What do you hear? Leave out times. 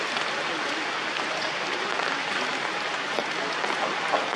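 Steady rain falling on forest foliage.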